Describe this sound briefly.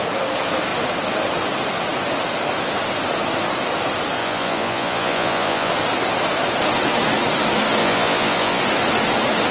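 Northrup Falls pouring.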